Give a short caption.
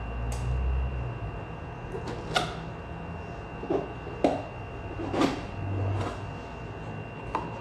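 Cardboard keyboard box being handled and opened by hand: irregular taps, knocks and scrapes on the cardboard, with a couple of low sliding rumbles as the lid moves. A thin steady high whine sits underneath.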